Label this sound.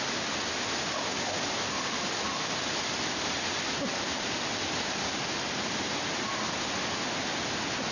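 bird call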